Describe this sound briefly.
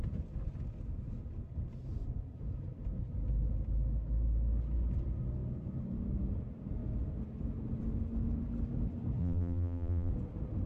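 Car engine and road rumble heard from inside the cabin while driving.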